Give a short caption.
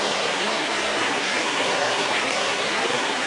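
Steady rushing of turbulent white water churning out below a hydroelectric dam.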